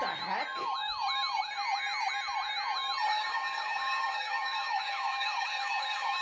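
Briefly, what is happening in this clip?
Several NOAA weather radios sounding their alert alarms at once.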